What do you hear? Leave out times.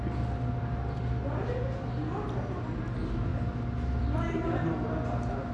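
Ambience inside an open-fronted taco stand: indistinct background voices and street traffic over a steady low hum.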